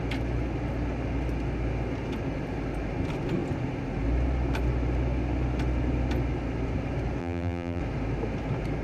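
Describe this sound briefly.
Old Jeep's engine running as it drives slowly over a muddy, rutted dirt track, heard from inside the cab. The engine note rises and falls with the throttle several times, and short knocks and rattles come from the bumps.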